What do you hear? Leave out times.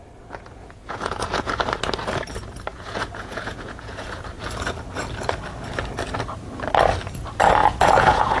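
Small metal brake pad hardware clips clinking, rattling and scraping as they are handled, taken out of their plastic bag and box, and pushed onto a rear caliper bracket.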